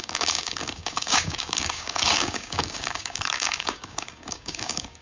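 Foil wrapper of a Panini Prizm Draft Picks football card pack crinkling as it is torn open by hand, in quick irregular crackles that thin out near the end.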